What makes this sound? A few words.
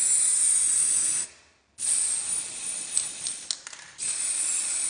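spray can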